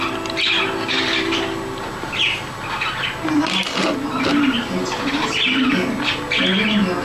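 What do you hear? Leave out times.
Pet parrot chirping and squawking in short, repeated calls.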